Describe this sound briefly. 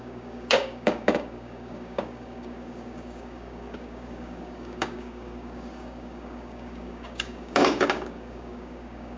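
Wire-feed welder laying short tack welds on steel.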